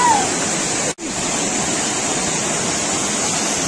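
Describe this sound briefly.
Waterfall pouring.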